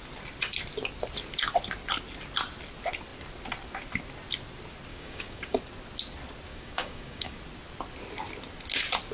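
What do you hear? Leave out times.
Close-miked biting and chewing of raw salmon sashimi, with many scattered short mouth clicks and smacks.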